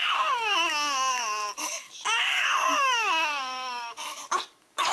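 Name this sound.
baby cry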